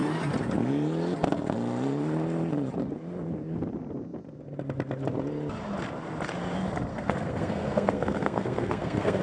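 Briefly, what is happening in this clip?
Rally car engines revving hard at full throttle on a gravel stage, several cars in turn, each pitch climbing and dropping sharply at the gear changes.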